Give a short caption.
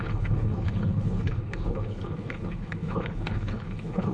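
Tennis rally on a hard court: sharp, irregular pops of racket strikes and ball bounces.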